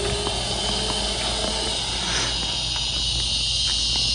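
Steady high-pitched insect chorus, with the faint whine of a distant electric dirt bike's motor fading out in the first second or two.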